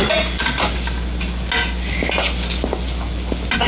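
Light clinks and clicks of glass and metal, like medicine vials and instruments being handled on a tray, scattered irregularly with the sharpest click about two seconds in.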